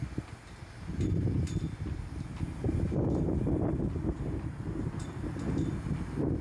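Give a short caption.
Wind buffeting a phone's microphone in uneven gusts over street traffic.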